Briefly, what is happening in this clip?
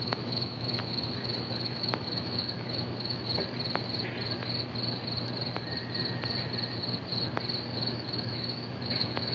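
Crickets chirping steadily, a high, rapid and even pulse that never lets up, over a low steady hum and scattered small crackles from an old film soundtrack.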